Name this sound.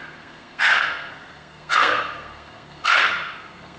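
breath sound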